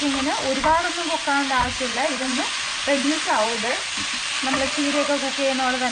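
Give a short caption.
Sliced mushrooms and fresh spinach frying in oil in a nonstick pan, sizzling steadily as the spinach wilts. A spatula stirs and scrapes through them, with a few knocks against the pan.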